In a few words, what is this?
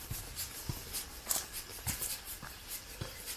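footsteps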